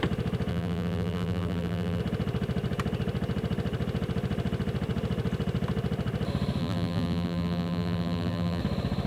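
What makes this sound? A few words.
scooter engine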